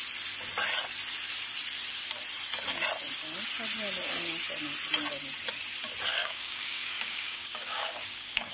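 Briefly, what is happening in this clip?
Freshly added sliced bitter gourd (ampalaya) sizzling in a frying pan.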